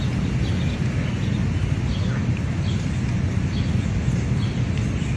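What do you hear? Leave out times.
Steady low rumble of city street background noise, with faint scattered chirps of small birds.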